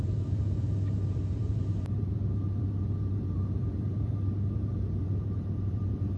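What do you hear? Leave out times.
Airliner cabin noise in flight: the steady low rumble of the engines and airflow heard inside the cabin.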